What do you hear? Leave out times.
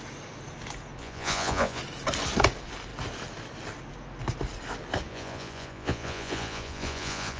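Cardboard shipping box being opened by hand.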